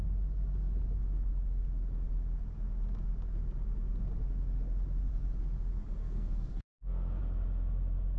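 A boat engine running steadily at a constant low pitch. It cuts out completely for a split second about six and a half seconds in, then carries on.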